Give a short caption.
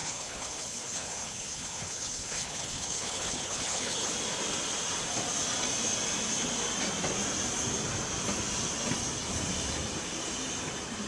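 2 ft gauge steam locomotive 'Victory' passing with its train of carriages, steam hissing over the noise of the rolling wheels.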